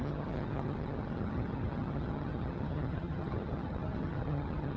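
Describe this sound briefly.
Interior noise of a city transit bus: a steady low engine and road hum.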